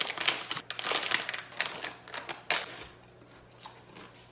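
Crinkling and rustling of a sealed snack-chip bag being struggled open by hand, dense crackling for about three seconds, then dying down to a few small clicks.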